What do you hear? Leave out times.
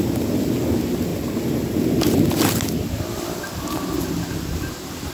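Wind buffeting a phone's microphone, a steady low rumble.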